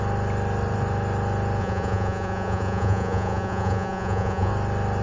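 A steady electrical hum with a buzzy edge and a faint hiss.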